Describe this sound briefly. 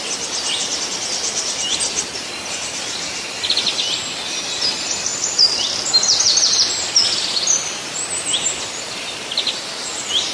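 Small birds chirping outdoors, scattered high calls broken by several fast trills, over a steady outdoor hiss.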